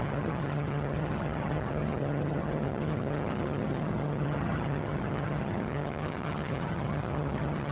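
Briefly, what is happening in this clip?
A passing cargo ship's engine droning steadily and low under wind buffeting the microphone and the wash of sea water.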